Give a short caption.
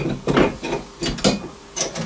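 Bolts on a motorized towing sled's frame being tightened with a hand wrench.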